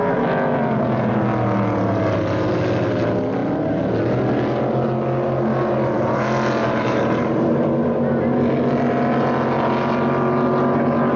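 Two unblown (naturally aspirated) flatbottom inboard race boats running flat out at racing speed. Their engine notes are steady and loud, and the pitch slides down near the start and bends up and down as the boats pass and turn.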